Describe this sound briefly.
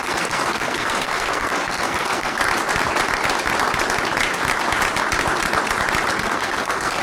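A roomful of people applauding loudly.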